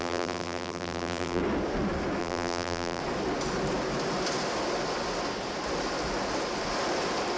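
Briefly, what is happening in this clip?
Hail and heavy rain pounding on the window and roof: a loud, steady roar of noise dotted with sharp ticks of hailstones striking.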